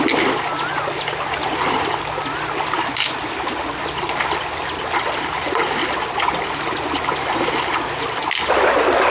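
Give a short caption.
A blade chopping into a green bamboo stem: about a dozen sharp strikes, several in quick succession.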